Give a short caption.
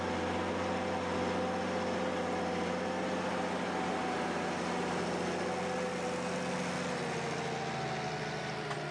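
SAME Titan 190 tractor's six-cylinder turbo diesel running steadily under the heavy load of pulling a two-furrow plough.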